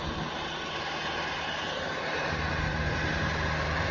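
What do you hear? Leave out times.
Tracked rice combine harvester's engine running steadily as the machine drives along the road.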